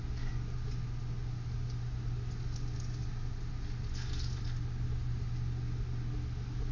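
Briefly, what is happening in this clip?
Battered chiles rellenos frying in a skillet of hot oil, the oil sizzling and crackling, over a steady low hum.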